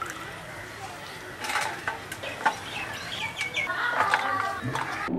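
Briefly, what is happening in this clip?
Crows cawing in the background.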